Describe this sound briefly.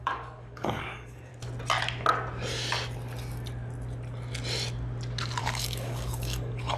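Close-miked mukbang eating: chewing and biting on stir-fried octopus and rice, with scattered sharp clicks of chopsticks and spoon against the bowls, over a steady low hum.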